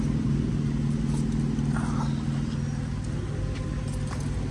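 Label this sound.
engine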